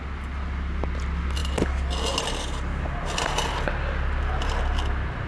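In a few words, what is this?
handling noise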